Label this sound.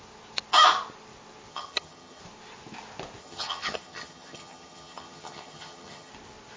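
dog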